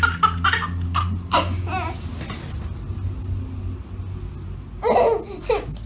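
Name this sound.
baby laughter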